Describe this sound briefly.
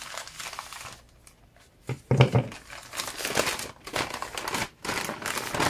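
Plastic mailer bag being torn open and handled.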